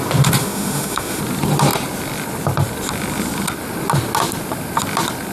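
Thumb taps and key clicks of a mobile phone as a text message is typed: about a dozen sharp, irregular clicks over some five seconds, some in quick pairs.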